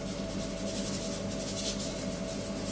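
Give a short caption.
Paintbrush scrubbing and dabbing on paper in quick, scratchy strokes that come in runs with short pauses. A steady low hum runs underneath.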